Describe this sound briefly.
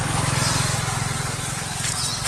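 A motor vehicle engine passing by.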